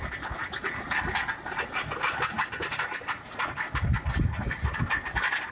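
Tractor-mounted chain trencher digging through dry, stony soil: a dense, irregular clatter of the chain's cutting teeth, clods and stones. Heavier low knocks come about three and a half seconds in.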